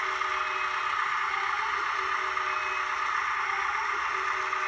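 Battery-powered CAT toy forklift making a steady mechanical whirring while its forks rise, with no change in pitch or level.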